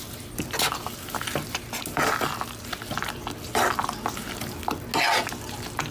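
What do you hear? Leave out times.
Metal spoon stirring thick curry and fresh greens in a stainless steel saucepan: irregular wet scraping strokes and clicks of the spoon against the pan, some strokes louder than others.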